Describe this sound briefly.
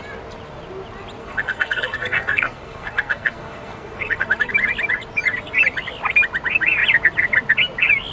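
Red-vented bulbuls giving quick chattering calls in bursts of rapid notes, with short pauses between the bursts.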